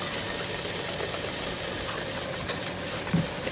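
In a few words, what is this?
background hiss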